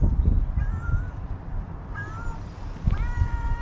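Domestic cat meowing as it walks up: two short meows, then a longer, steady meow starting about three seconds in, over a low rumbling noise.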